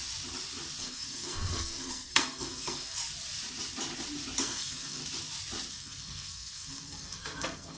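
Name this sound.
frying egg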